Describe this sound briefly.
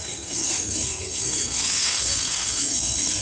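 Coal train's hopper cars rolling slowly past on the rails: a steady high hiss of wheels on track over a low rumble.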